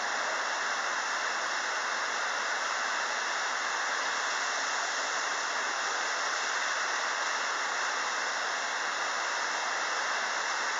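A steady, even hiss with no distinct sounds standing out.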